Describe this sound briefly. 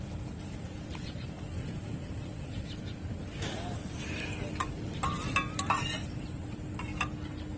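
Scattered light clicks and rustles over a steady low hum.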